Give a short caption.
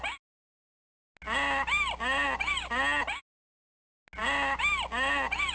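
A donkey braying.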